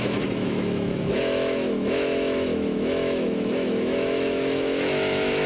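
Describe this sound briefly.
Street stock race car engine heard from inside the car at racing speed.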